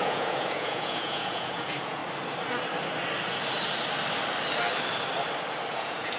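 Steady insect drone, with a faint high chirp repeating a few times a second.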